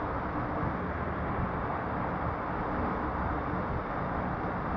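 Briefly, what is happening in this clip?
Waterfall pouring into a rocky pool: a steady, unbroken rush of water.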